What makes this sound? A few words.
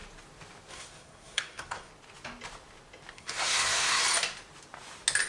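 power drill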